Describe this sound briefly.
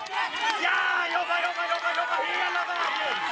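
Several voices shouting encouragement and calls to tug-of-war pullers, overlapping and continuous, with crowd cheering.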